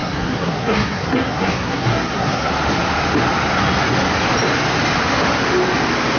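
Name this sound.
train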